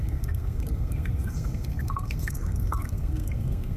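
Water dripping and trickling, scattered small plinks over a steady low rumble.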